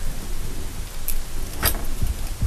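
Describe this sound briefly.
Small clicks and taps of fingers handling a plastic scale-model engine.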